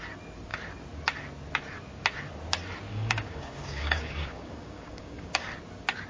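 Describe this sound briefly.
Metal spoon stirring thick cheesecake batter in a ceramic bowl.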